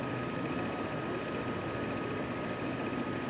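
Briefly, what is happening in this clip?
Steady background hum and hiss with a faint constant high tone, like an appliance or fan running in the room.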